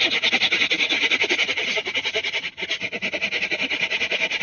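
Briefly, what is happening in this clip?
Folding Japanese-style pull saws cutting dry dead wood, played at double speed: a fast, continuous rasping of saw strokes.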